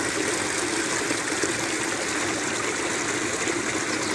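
Steady rush of flowing water, an even continuous noise with no distinct events.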